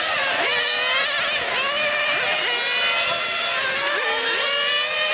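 Several small nitro glow engines of 1/8-scale 4x4 radio-controlled race cars running at high revs, overlapping one another. Their pitch rises as the cars accelerate and drops as they lift off for the corners, again and again.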